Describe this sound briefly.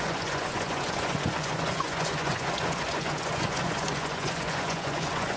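Steady, dense rain pattering on hard surfaces, with water running off the roof down a metal rain chain.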